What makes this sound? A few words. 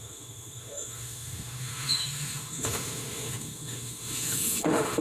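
footsteps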